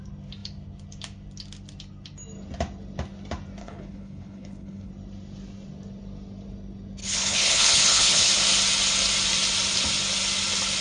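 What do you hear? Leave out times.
Scattered faint crackles and clicks over a low steady hum.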